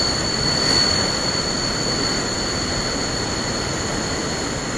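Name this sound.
insects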